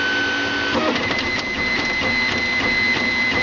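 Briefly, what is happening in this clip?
Printrbot Go Large V2 3D printer running a print.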